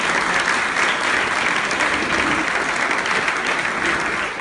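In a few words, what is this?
applause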